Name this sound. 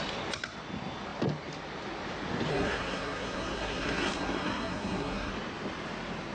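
fuel pump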